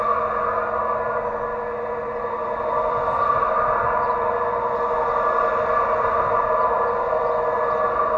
Athen, Flisvos Trokantero, tram station - tram pole singing
tram pole at Trokantero station
(Sony PCM D50, DIY stereo contact mics)